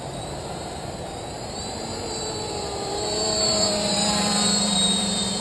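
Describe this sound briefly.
Quadcopter on 4S power with Cobra 2217 950kv motors and 10x4.5 props, its propeller hum wavering slightly in pitch.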